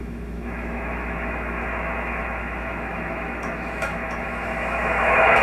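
Receiver static from a Yaesu FT-817 transceiver's speaker: hiss that comes up about a second in and swells louder about five seconds in as the magnetic loop antenna is tuned toward resonance. The rise is the peak in the noise that shows the loop is close to tune.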